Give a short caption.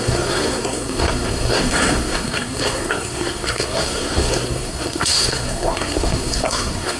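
Close-miked eating sounds of two people eating rice and sambal prawns with their hands: chewing, lip smacks and the wet sounds of fingers in rice.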